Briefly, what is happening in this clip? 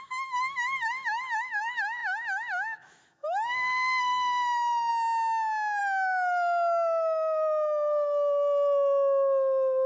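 A woman's wordless, high, howl-like vocalizing. It starts as a wavering note with a wide vibrato.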